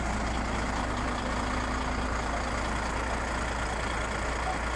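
Volvo FH16 660 truck's 16-litre inline-six diesel idling with a steady, even low hum.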